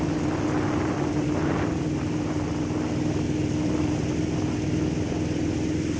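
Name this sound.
outboard motor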